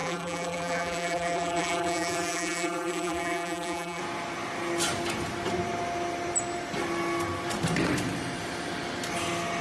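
Hydraulic power unit of a vertical metal-chip briquetting press running with a steady whine, with a few clanks from the press as it cycles and briquettes drop out, one about halfway and a louder one near the end.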